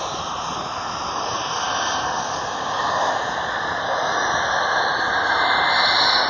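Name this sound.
jet airliner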